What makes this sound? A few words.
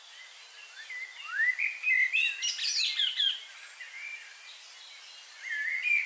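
bird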